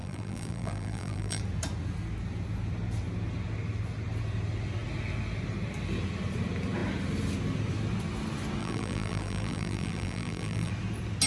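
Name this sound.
gas torch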